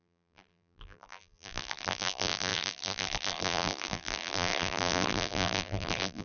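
Topps Chrome baseball card pack wrapper crinkling as it is torn open and handled. It starts with a few small rustles and turns into dense, loud crackling from about one and a half seconds in until just before the end.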